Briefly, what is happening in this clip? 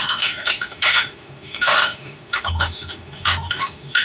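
Chrome-plated wall mixer fittings clicking and clinking against each other as they are handled and fitted by hand: light metal ticks and taps at irregular intervals.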